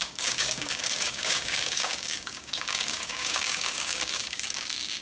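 Packaging of a Mystery Wand box crinkling and crackling as it is worked open by hand, in rapid irregular rustles.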